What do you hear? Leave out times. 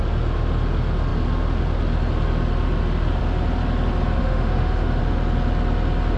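Takeuchi TL6R compact track loader's diesel engine running steadily as the machine creeps backward.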